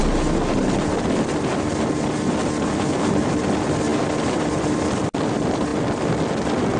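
Motorboat engine running steadily, with wind buffeting the microphone. The sound cuts out for an instant about five seconds in.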